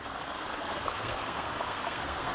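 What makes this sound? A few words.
creek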